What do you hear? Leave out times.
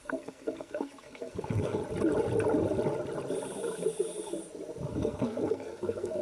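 Scuba regulator breathing recorded underwater.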